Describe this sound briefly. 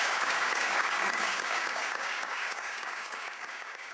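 Audience applauding at the close of a speech.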